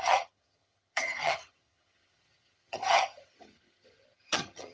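Spatula scraping and turning beef and vegetables in a frying pan, in about four short strokes roughly a second apart.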